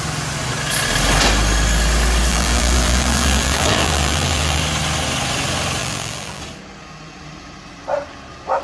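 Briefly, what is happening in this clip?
1996 Volvo WXLL garbage truck running hard to power its Amrep Octo packer: a loud, steady low engine drone with several sharp clanks as the blade compacts the load.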